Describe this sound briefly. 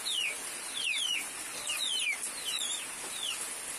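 Chicks peeping over and over.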